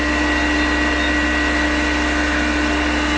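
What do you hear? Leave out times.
Truck-mounted boom pump running, a steady, unbroken mechanical drone with a constant hum.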